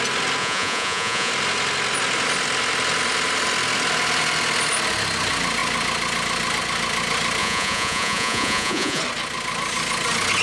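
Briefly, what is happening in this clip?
Diesel engine of a Gradall 524 telehandler running as the machine maneuvers.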